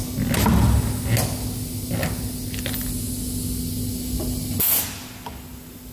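Balestrini TEAM automatic furniture-joint machine with a steady hum, a series of clicks and knocks from its controls and mechanism, the strongest about half a second in. About four and a half seconds in comes a short, loud hiss, after which the machine goes quieter.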